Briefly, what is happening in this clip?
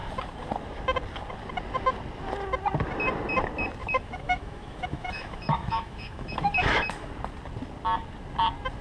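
Domestic fowl clucking.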